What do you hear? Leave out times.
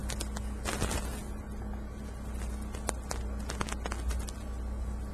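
Small clicks and brief scraping handling noises as fingers try to snap tiny antenna connectors onto a laptop's mini-PCIe wireless card, the connector not seating easily. A steady low hum runs underneath.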